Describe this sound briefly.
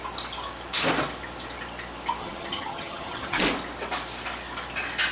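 Aquarium water trickling and dripping steadily.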